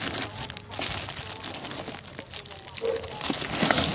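Clear plastic wrapping on antenna parts rustling and crackling irregularly as it is handled, loudest near the end.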